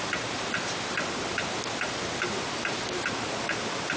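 Brass pendulum clock movement ticking evenly, about two and a half ticks a second: the clock is in beat.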